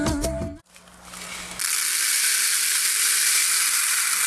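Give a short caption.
Silica gel beads poured in a stream onto a heap of beads in a container, making a steady rattling hiss.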